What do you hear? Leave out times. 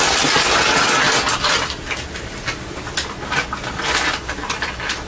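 Plastic piping bag crinkling and rustling as it is handled, in irregular bursts.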